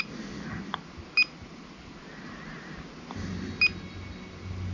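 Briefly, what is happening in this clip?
Elegoo Neptune 3 MAX 3D printer's touchscreen key sound.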